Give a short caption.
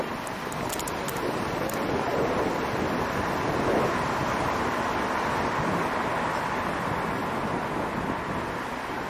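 Steady road noise of a car driving along a city street, picked up by a camera mounted on the outside of the car.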